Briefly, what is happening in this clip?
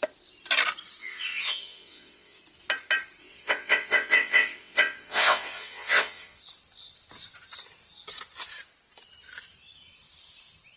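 Steel trowel and bricks being worked in cement mortar: short scrapes and knocks as bricks are set and tapped down.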